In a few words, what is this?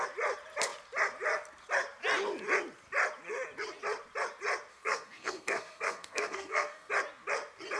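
dog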